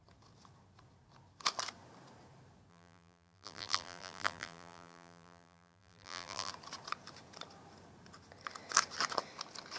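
Intermittent crinkling and crunching of a thin plastic bottle and clay being handled and pressed. It comes in short scattered bursts: once about two seconds in, again around four seconds, then more steadily from about six seconds on.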